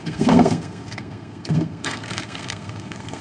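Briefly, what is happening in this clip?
Plastic packing bag and wrapping crinkling and rustling as a boxed oscilloscope is lifted out and handled, irregularly throughout.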